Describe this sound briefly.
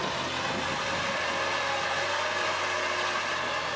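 Liebherr L 586 wheel loader running as it drives: a steady heavy diesel engine note with a whine held over it.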